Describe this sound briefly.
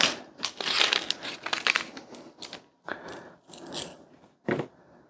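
Small clear plastic hardware bags crinkling as they are handled and opened.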